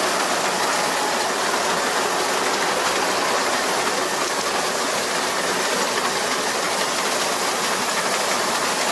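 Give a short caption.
Kubota ER470 combine harvester running steadily while harvesting rice: a continuous dense mechanical clatter of engine and working mechanism, with a faint steady whine.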